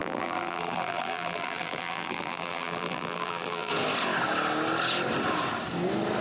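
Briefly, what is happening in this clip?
A 2007 Ford Mustang GT's 4.6-litre V8 revving hard, its pitch rising and falling, while the rear tyres spin and squeal through a smoky burnout and donuts.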